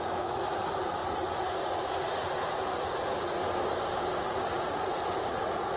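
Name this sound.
frying oil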